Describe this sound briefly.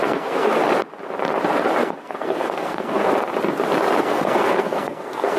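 Aerial fireworks shells bursting in the distance, a dense, continuous barrage of bangs and crackling with a few brief sudden dips in loudness.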